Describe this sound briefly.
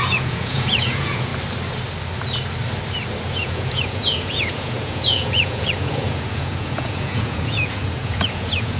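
Several ducklings peeping continuously, a dense chatter of short, high, downward-sliding peeps.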